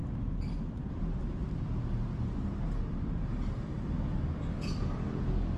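Steady low rumble of background noise, with a couple of brief faint clicks or hisses.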